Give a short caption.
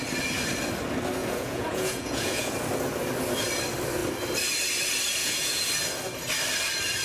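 Freight train of empty timber stake wagons behind a BR 232 diesel locomotive rolling slowly past, the wheels squealing in high steady tones over the rumble of rolling stock and the locomotive's diesel.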